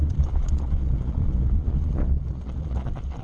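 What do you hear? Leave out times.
Scott Spark full-suspension mountain bike ridden fast down a rocky singletrack: wind buffeting the camera microphone over the rumble of the tyres, with frequent clatter and knocks as the bike hits stones.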